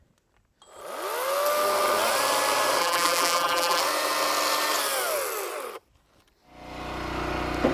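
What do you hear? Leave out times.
Atlas 40V brushless battery chainsaw cutting through pallet boards in two bursts, its whine dropping in pitch under load. It stops dead to near silence each time the trigger is let off.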